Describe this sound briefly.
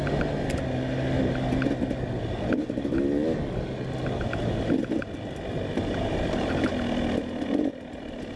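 Enduro dirt bike engine revving hard and falling back again and again as the rider works the throttle and shifts, with short steadier stretches where the revs are held. Clattering and scraping from the bike over rough ground can be heard with it.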